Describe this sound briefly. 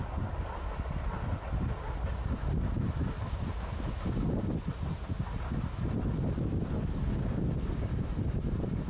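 Freight cars rolling past on the rails with a steady rumble, under repeated gusts of wind buffeting the microphone.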